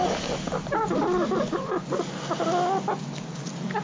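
Chickens clucking in a run of short, repeated calls while they crowd around and peck raisins from a hand.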